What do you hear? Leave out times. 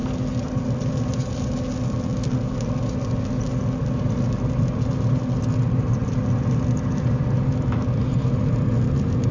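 A steady low mechanical hum and drone that grows slightly louder.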